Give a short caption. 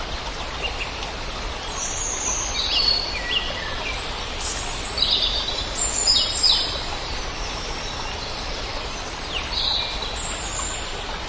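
Birds chirping: many short, high chirps, several of them falling in pitch, scattered over a steady hiss.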